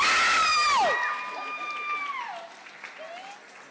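Young girls screaming in delight, at least two high-pitched voices overlapping, at hearing a yes from the judges. The loudest scream peaks in the first second, a long held scream drops away about two and a half seconds in, and shorter, fainter shrieks follow.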